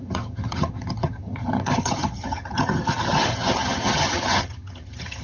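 Small cardboard gift box being opened and pink tissue paper rustled and unfolded: scattered clicks and crinkles, a sharper click about one and a half seconds in, then a dull thump near the end.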